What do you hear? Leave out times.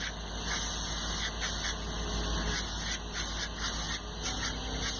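Polyurea spray gun hissing as it sprays coating onto the steel bottom of an oilfield storage tank.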